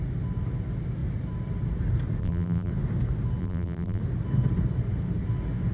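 Steady loud in-cabin noise of a Hyundai Grand i10 Nios running flat out in fourth gear at around 170 km/h: engine drone blended with road and wind noise into a low rumble.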